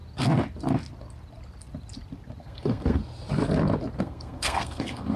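Knocks, scuffs and shuffling as a man climbs out of a one-man inflatable pontoon boat at the bank. There are two sharp knocks about half a second apart near the start, then from about three seconds in a run of irregular rustles and bumps with a little water sloshing as he shifts his weight onto the frame and stands.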